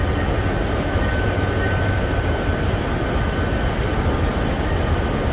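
Steady street ambience with a heavy low rumble that flickers unevenly, like wind buffeting the microphone, and a faint steady high whine above it.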